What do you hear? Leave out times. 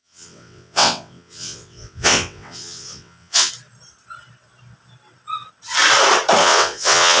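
Hand plastering with cement mortar and a steel trowel.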